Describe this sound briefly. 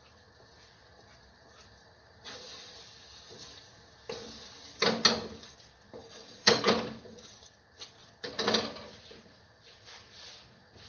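Two wooden spatulas stirring and scraping thick, sticky biko in a non-stick wok. A couple of light knocks come first.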